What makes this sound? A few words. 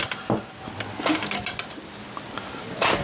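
electronics chassis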